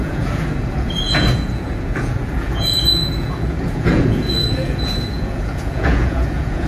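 Freight train wagons rolling past close by: a steady rumble of steel wheels on rail, with a knock every second or two as wheels cross rail joints and several short, high wheel squeals.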